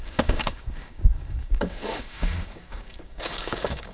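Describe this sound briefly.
Cardboard product boxes being handled, set down and rummaged for: scattered knocks, thumps and rustling.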